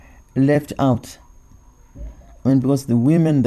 Emerald Hill, Harare, Zimbabwe - Mavis Moyo and women taking matters in their own hands…
...Mavis tells one story of rural women taking matters in their own hands…